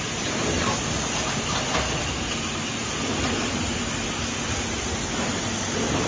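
XSD-6E automatic PET bottle blow moulding machine running: a steady mechanical hiss and din, with a few brief louder bursts, the strongest near the end.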